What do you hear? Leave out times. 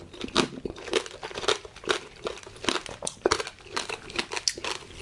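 Strawberry tanghulu being bitten and chewed: the hard sugar-candy shell crunches and crackles in rapid, irregular clicks as the strawberry inside is chewed.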